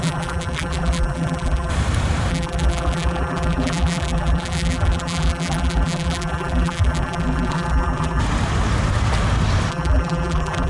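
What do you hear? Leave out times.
Steady low rumble of motor vehicle noise, with a few faint clicks.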